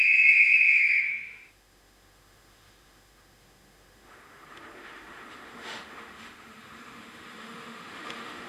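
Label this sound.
train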